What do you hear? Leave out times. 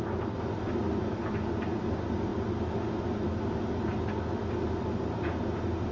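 Hoover Link X Care condenser tumble dryer running mid-cycle on a load of shirts: a steady motor, fan and turning-drum hum, with irregular light clicks and taps as the shirts tumble in the drum.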